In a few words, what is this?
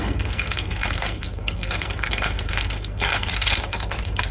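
candy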